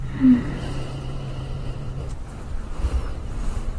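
A woman's brief, soft hum-like vocal sound about half a second in, then faint breathing and a few small ticks over a quiet, low, steady background hum.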